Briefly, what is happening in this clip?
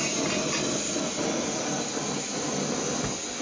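MSR WhisperLite Universal backpacking stove burning in liquid-feed mode, giving a steady, even rushing noise.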